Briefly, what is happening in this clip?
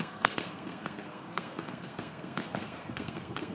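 Indistinct chatter of people in the background, with many scattered short clicks and taps.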